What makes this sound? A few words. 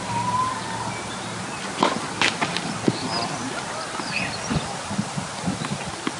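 tennis ball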